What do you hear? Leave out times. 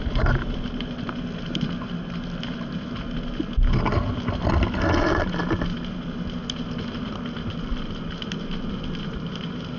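Underwater sound picked up by a submerged camera: a steady hiss with a faint low hum, broken by scattered clicks and knocks.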